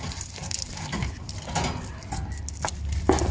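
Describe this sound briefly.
Scattered taps, clicks and rustles from a wire pet cage as kittens move about inside it.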